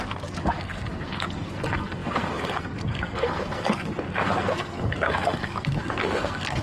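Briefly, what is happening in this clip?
Kayak paddling: water splashing and dripping from the paddle blades on each stroke, many small irregular splashes over a steady wash of water along the hull.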